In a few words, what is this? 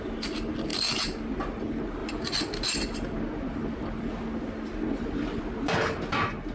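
metal parts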